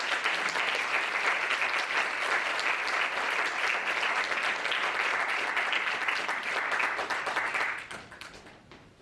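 Audience applauding, a dense steady clapping that fades out about eight seconds in.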